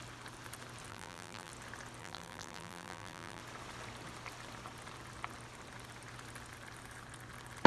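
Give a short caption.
Marinara sauce simmering in a stainless steel pot, a steady soft bubbling hiss over a faint hum.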